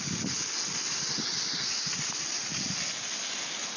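A jet of water hissing steadily as it sprays across sandy ground, washing sand off newly planted grass plugs.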